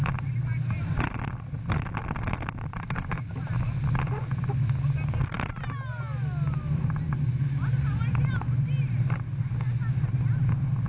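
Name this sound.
motorboat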